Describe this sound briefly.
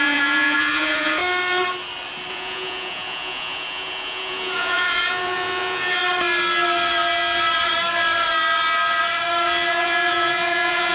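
Corded electric drill mounted on a homemade pantograph woodcarving machine, running with its bit cutting into a wooden board. The motor's whine sags and rises in pitch as the cutting load changes.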